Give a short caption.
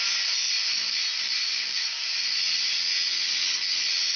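Electric angle grinder with its disc against the steel hoe blade, grinding the metal: a steady motor hum under a harsh grinding hiss.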